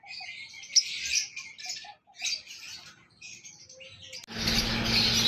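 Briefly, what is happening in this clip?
Caged parrots, ringneck parakeets and lovebirds, chirping and squawking in short sharp bursts.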